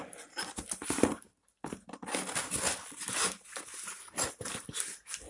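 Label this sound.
scissors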